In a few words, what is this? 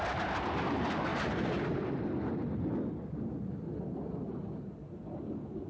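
jet aircraft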